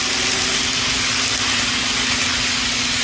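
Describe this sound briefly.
N-gauge model electric trains running past on the layout track: a hissy rolling of wheels on rails that swells as a train goes by, over a low steady motor hum.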